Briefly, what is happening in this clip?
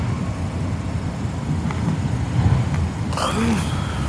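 Freight train of autorack cars rolling past, a steady low rumble of wheels on rail.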